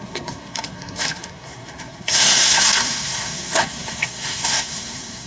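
Water squirted from a spray bottle onto the torch-heated, rusted exhaust flange stud, hissing for about a second as it hits the hot metal and flashes to steam: a heat-and-quench to break the rust. A few sharp clicks follow.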